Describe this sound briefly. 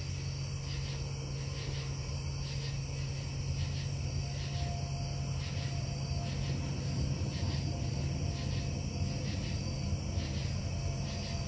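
Steady low industrial drone from a metal-casting plant, unchanging throughout, with a few faint steady tones over it. Crickets chirp in a steady pulse above the drone.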